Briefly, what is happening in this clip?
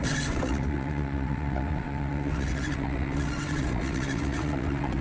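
Running sound inside a JR Kyushu 103 series 1500 subseries electric motor car (MoHa 102-1510) under way: a steady rumble of wheels on rail with scattered clicks.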